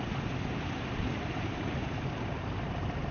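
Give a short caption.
Motorbike engine driving a vỏ lãi long-tail boat, running steadily at speed, with rushing water and wind on the microphone.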